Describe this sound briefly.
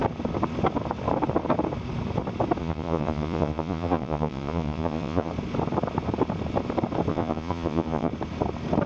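Motorcycle engine running at road speed with heavy wind buffeting on the microphone.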